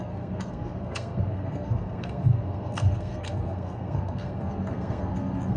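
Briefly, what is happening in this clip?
Close-up chewing and lip-smacking of crunchy sesame chicken, with many sharp wet mouth clicks, over a low steady hum.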